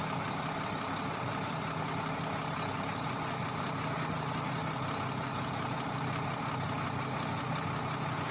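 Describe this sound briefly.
Heavy diesel truck engine idling steadily.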